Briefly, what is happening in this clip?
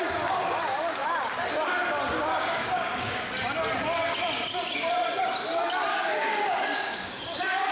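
Live basketball play in a gymnasium: a basketball bouncing repeatedly on the hardwood floor amid the voices of players and spectators, carried by the hall's echo.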